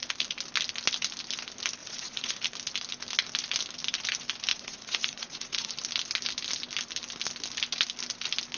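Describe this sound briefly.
Rain falling and dripping off a roof edge: a dense, steady crackle of countless drop impacts, with a faint steady low hum underneath.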